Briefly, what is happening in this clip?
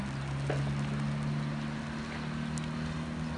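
A motor running at a steady speed.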